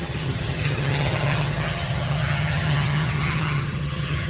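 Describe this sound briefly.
Caltrain MP36PH-3C diesel-electric locomotive running under power as the train pulls away from the platform, a steady low engine drone that slowly gets quieter.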